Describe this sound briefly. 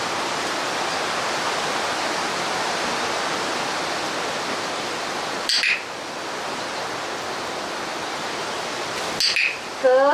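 Hand spray bottle squirting a fine mist at a parrot.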